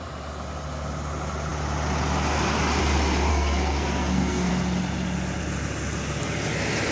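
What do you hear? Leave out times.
Heavy trucks driving past close by, one after another.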